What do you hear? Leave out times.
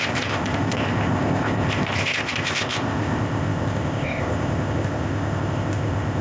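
A house cat meowing a few short, rising times over a steady low hum, with the crackle of instant-noodle packets being handled.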